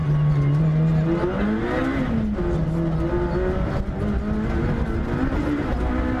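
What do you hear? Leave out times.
Rally car engine heard from inside the cabin at full stage pace, revs climbing and falling with the driver's throttle and gear changes.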